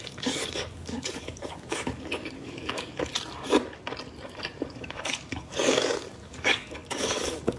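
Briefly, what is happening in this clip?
Close-miked mukbang eating sounds: chewing and biting of noodles and braised meat, with wet mouth smacks and short clicks coming in irregular clusters.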